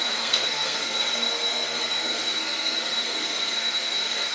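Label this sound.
electric motor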